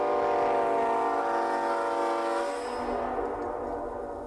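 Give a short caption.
Nathan Airchime K5LLA five-chime locomotive air horn blowing its chord.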